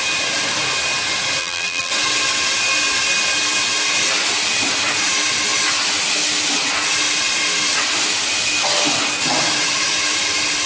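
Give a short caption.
Hot air seam sealing machine's air heater blowing a steady hiss, with a steady multi-tone whine from its fan.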